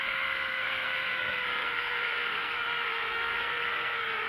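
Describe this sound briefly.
ZMR250 FPV quadcopter's electric motors and propellers whining, heard close up from the onboard camera. The pitch climbs sharply at lift-off.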